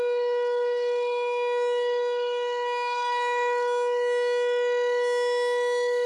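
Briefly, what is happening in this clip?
American Signal Corporation Tempest T-128 outdoor warning siren sounding a steady alert tone: one unwavering pitch, swelling and fading in loudness as its horn rotates.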